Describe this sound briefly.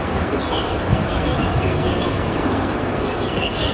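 Outdoor ambience of small birds chirping again and again over a steady background rush, with a few sharp clicks.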